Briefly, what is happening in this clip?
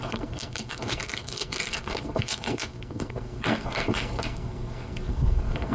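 Cut reflective glitter heat transfer vinyl being weeded.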